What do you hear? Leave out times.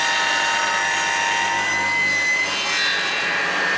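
Benchtop table saw running and cutting kerfs into a square timber post held on end against the fence.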